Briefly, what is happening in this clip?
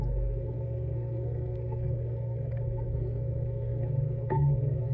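A fishing boat's engine running with a steady low hum, broken by occasional sharp knocks and thumps.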